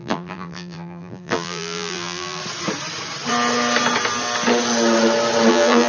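Hollow-chisel mortising machine: a few light clicks as the vise is set, then the motor switches on about one and a half seconds in and runs steadily, getting louder about two seconds later as the bit bores into the pine workpiece.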